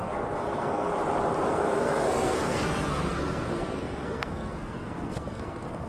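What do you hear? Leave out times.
Wind rushing over the microphone while riding a mountain bike along a road.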